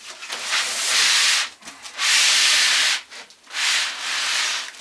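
Plastic bubble wrap rustling and scraping under a heavy rack-mount amplifier as it is slid and turned around on it, in three long pushes.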